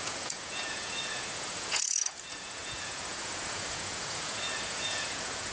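A stainless worm-gear hose clamp being cinched down on an aluminium antenna tube with a hand driver. There is a single sharp click about half a second in, then a short burst of clicking and scraping from the clamp screw just before the halfway point. Faint chirping runs in the background.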